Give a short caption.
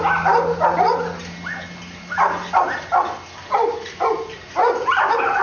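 Boston Terriers barking and yipping in quick runs of short barks.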